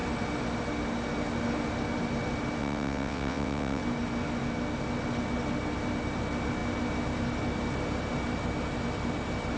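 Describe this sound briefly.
Potato-harvesting machinery running steadily: a continuous engine and machine drone with several constant humming tones.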